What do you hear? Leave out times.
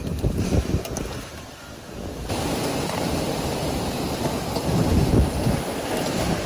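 Hurricane wind and heavy rain lashing the trees, surging and easing in gusts, with wind buffeting the microphone as a deep rumble.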